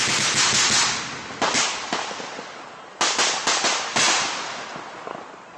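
Aerial fireworks bursting: a sudden rapid volley of bangs and crackling just after the start, a few more bangs about one and a half seconds in, and another cluster of bangs around three and a half seconds in, each volley fading out afterwards.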